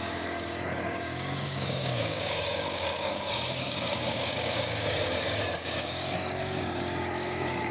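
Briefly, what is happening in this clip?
Honda four-stroke petrol brushcutter running hard, its engine note dipping and rising a little as the cutting head sweeps through grass, with a steady high hiss from the cutting.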